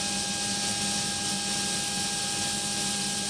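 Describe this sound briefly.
Atlas Copco ZR 315 VSD two-stage oil-free rotary screw air compressor running at full speed (about 3000 rpm) while outlet pressure builds. It is a steady, loud machine sound: a constant high whine with lower hums over a broad rushing hiss.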